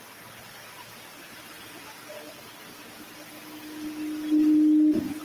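Public-address microphone feedback: a single low, steady tone that swells over a few seconds, becomes loud near the end, then cuts off suddenly.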